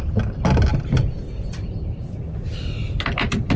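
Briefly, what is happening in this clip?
Cordless impact driver running in several short bursts as hinge screws are backed out of a wooden cabinet door.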